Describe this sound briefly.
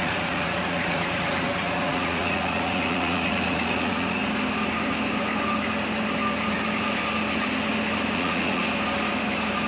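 Tractor engine running steadily under load, driving a small cotton ginning machine through its PTO shaft and belts, with the gin's pulleys and rollers turning. An even, unbroken machine sound with a few constant hums.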